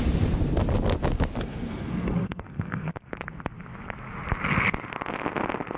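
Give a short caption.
Water spraying and drumming against the car and camera in an automatic tunnel car wash.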